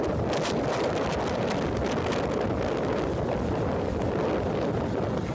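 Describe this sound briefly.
Wind buffeting the microphone of a phone held on a Bajaj Pulsar 220F riding at highway speed: a loud, steady rush with constant flutter, and the motorcycle's running and road noise mixed in underneath.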